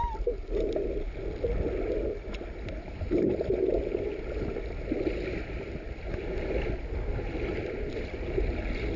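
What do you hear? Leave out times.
Muffled underwater noise picked up through a camera's waterproof housing.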